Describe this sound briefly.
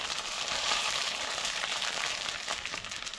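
Pani puri dough discs deep-frying in hot oil in an iron kadhai.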